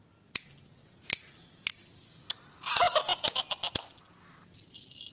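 Five short sharp clicks, spaced a little over half a second apart. They are followed, about two and a half seconds in, by roughly a second of clattering as a yellow plastic duck baby rattle is handled and shaken.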